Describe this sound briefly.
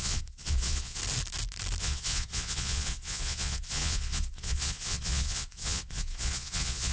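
Hook-and-loop (Velcro) strips, a white hook side and a blue loop side, worked against each other close to the microphone: a dense, crunchy, scratchy crackle, broken by a few very short pauses.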